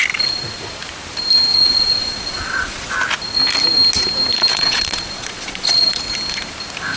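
High tinkling, chime-like tones come and go, mixed with a few short calls, and there is one sharp click about four seconds in.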